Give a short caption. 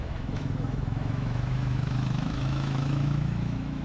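A motor vehicle's engine running close by in street traffic.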